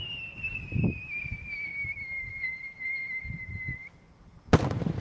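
Aerial firework shell climbing with a whistle tail: one long, clear whistle that slides slowly down in pitch for about four seconds and stops. Just over half a second later comes the loud bang of the shell bursting.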